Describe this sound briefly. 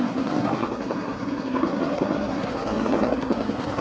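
UH-1 Huey helicopter hovering, its two-blade rotor and turbine engine making a steady drone.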